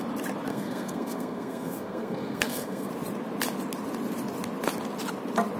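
A deck of tarot cards being handled and shuffled by hand: a few short, sharp card clicks and snaps, spaced about a second apart, over a steady hiss.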